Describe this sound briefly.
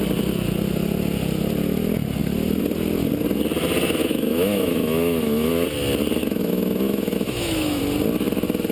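KTM enduro dirt bike engine running under way, its pitch rising and falling over and over as the throttle is opened and eased.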